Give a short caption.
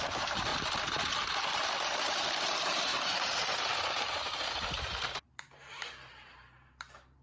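Small electric motor of a toy remote-control Toyota Hilux pickup whining at a steady pitch with its wheels spinning freely. After a short break the truck drives over gravel: motor whine under a loud crunching hiss of tyres on stones, swelling and fading as it moves.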